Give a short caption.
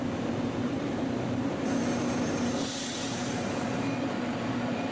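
MBTA commuter train coaches rolling past, a steady rumble of steel wheels on rail.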